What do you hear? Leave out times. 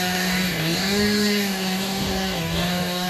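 A small engine running steadily at high speed.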